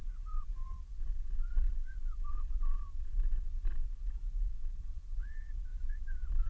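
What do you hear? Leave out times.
Low steady rumble of a car driving, as picked up by a dashboard camera inside the cabin.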